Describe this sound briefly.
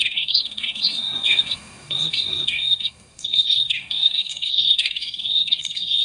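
Prenjak, small warbler-like songbirds, chattering noisily in a fast, almost unbroken stream of high, scratchy notes with a few brief pauses. It is the agitated 'ribut' calling used as a lure to excite other prenjak.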